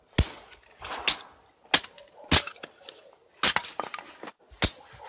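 Split birch firewood giving a series of about seven sharp wooden knocks and cracks at irregular intervals, two of them in quick succession about three and a half seconds in.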